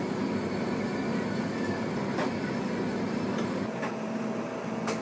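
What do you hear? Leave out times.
Steady machinery noise of a commercial kitchen with a low hum, typical of extraction fans, and scattered clicks and knocks from knife and utensil handling.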